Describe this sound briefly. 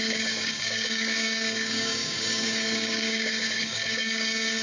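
CNC mill spindle running with a small end mill cutting a Stone Hopea burl wood ring blank as it turns on a fourth-axis rotary chuck. This is a fine finishing pass on the ring's radial sections: a steady whine over a cutting hiss that swells and eases a little.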